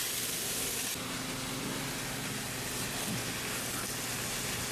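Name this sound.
garden hose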